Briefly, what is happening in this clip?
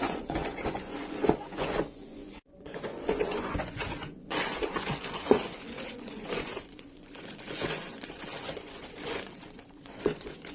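Hands crinkling and tearing a thin plastic courier mailer bag and handling the cardboard shoe box inside: an irregular run of crackles, rustles and sharp clicks.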